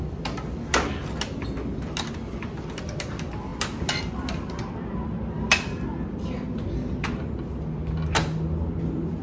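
Steady rain with irregular sharp ticks of raindrops landing on the window ledge and laundry poles, a dozen or so taps at uneven spacing, the loudest just before six seconds in.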